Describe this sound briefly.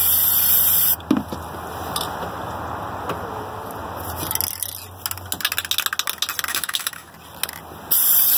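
Aerosol spray paint can shaken, its mixing ball rattling rapidly.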